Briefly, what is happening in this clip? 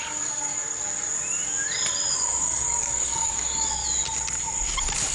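Tropical rainforest ambience: a steady high-pitched insect drone under scattered bird calls.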